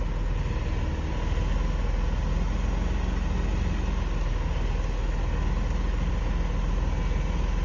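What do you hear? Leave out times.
Truck engine running steadily as the tractor unit drives slowly and turns, heard from inside the cab as a low drone.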